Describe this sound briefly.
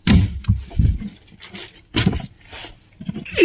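Live groupers flapping and being handled on a wooden board in a small boat: a few separate thumps and wet slaps.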